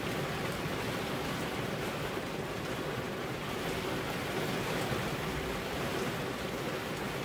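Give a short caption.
Rain falling steadily, an even hiss without a break.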